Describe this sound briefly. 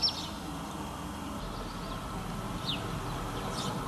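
Small songbird chirping.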